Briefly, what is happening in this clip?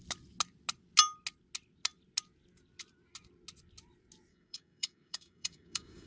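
A machete blade striking down again and again onto a steel hammer head, more than twenty sharp metallic clinks with brief ringing.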